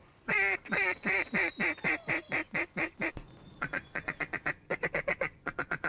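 Duck quacking: a steady series of loud quacks, each falling in pitch, then a faster run of short, quick quacks from about three and a half seconds in.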